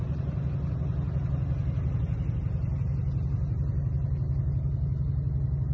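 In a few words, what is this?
diesel engine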